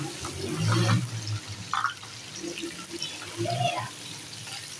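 Chicken, tomatoes and green chillies frying in oil in a large aluminium pot, sizzling as a spatula stirs and scrapes through them.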